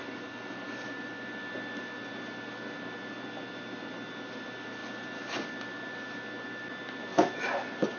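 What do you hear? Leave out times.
A tire being levered inside another tire with a steel tire iron: scattered knocks and rubber rubbing over a steady hum.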